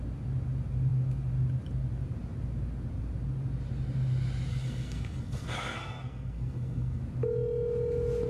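Telephone ringback tone on a phone's speaker: one steady ring of about two seconds starting near the end, while a call is being placed. Under it a constant low hum, with a short burst of rustling noise a little past halfway.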